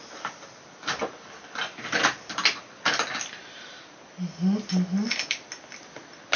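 Small cosmetic products and their packaging being handled on a table: a series of sharp clicks and knocks, with a short two-note hummed voice about halfway through.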